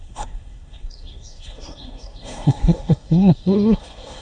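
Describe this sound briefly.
Small birds chirping in short bursts of high notes over a swamp's open-air background, with scattered sharp clicks and loud low thuds and rumbles from fishing gear and the boat being handled.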